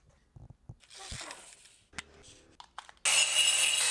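A few light knocks and a rustle of wood being handled, then about three seconds in an angle grinder cuts into a wooden plank with a sudden loud, steady high whine.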